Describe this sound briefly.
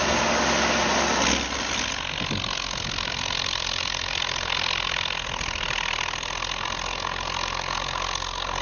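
Caterpillar D8 crawler dozer's diesel engine working steadily as it pushes dirt.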